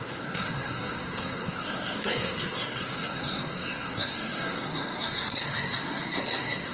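A few sharp metallic clicks as tongs knock against a steel campfire ring, over a bird trilling steadily in the background through the second half.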